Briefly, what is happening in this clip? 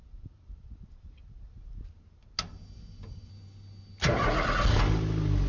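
Dash toggle switches clicking on.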